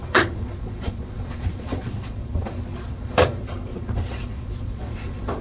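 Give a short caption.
Plastic tub ring on a 2003 Maytag Performa top-load washer being clipped down onto the outer tub.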